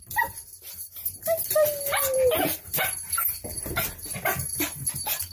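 Toy poodle whining in excitement at its owner's return: a short high whine, then one long whine that slowly falls in pitch about one and a half seconds in. Scattered sharp clicks and taps are heard throughout.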